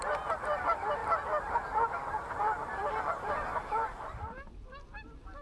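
A flock of flying geese honking, a dense chorus of many overlapping calls that thins to a few scattered honks about four and a half seconds in.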